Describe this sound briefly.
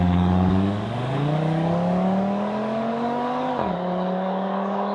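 Audi RS3 8Y's 2.5 TFSI turbocharged five-cylinder with an Akrapovic exhaust accelerating hard as the car passes, its note rising in pitch through the gears with short drops at each upshift.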